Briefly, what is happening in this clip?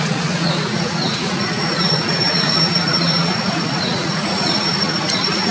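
Outdoor background ambience: a steady low hum.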